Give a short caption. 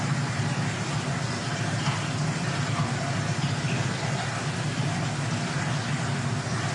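Steady low noise, strongest in the bass, with a fainter hiss above it; even in level and without any beat or rhythm.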